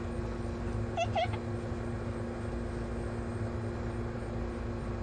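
White cockatoo giving two short, quick calls a little over half a second in, over a faint steady hum.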